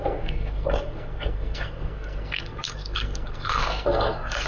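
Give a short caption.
Close-miked chewing of breaded, deep-fried food, with many sharp, irregular crunches as the crisp coating breaks between the teeth.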